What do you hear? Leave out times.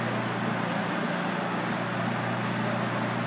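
Steady low machine hum with an even background hiss, unchanging throughout.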